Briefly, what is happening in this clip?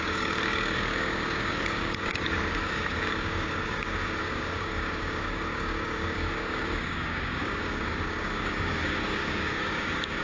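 Go-kart engine running at speed, heard from onboard the kart.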